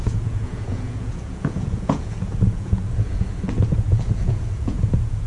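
Low rumble with irregular soft thumps: footsteps and handling noise picked up by an action camera carried while walking.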